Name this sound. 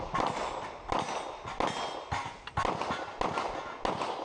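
gunfire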